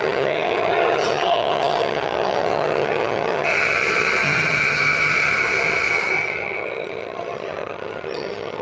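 Gymnasium scoreboard buzzer sounding one steady high-pitched blast of about two and a half seconds, starting about three and a half seconds in, signalling the end of a timeout. Before it, a crowd chatters in a large echoing gym.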